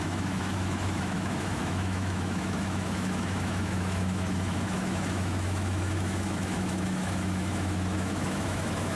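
Diesel engine of a small tracked tractor running steadily with an even low hum as the machine crawls through deep mud.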